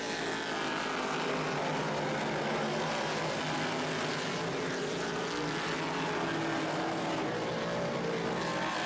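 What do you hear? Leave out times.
A pack of big-block and small-block V8 dirt modified race cars running around the track, a loud steady engine drone with several pitches wavering up and down as the cars come past.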